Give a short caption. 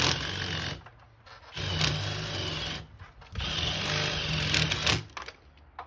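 Cordless drill boring a hole into red brick with a long masonry bit. It runs in several short bursts with pauses.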